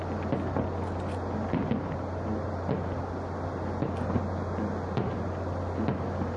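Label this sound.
fireworks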